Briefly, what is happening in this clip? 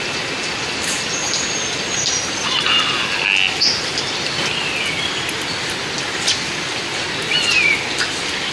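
Woodland birds singing and calling in short chirps and phrases over a steady outdoor hiss.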